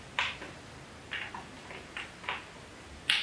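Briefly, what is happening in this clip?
Small cardboard jigsaw puzzle pieces being picked up and set down on a tabletop while sorted by colour: about ten faint, irregular light clicks and taps.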